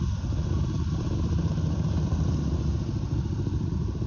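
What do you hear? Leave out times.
A long procession of motorcycles, mostly big touring and adventure bikes, riding past one after another at a steady pace, their engines blending into one continuous low sound.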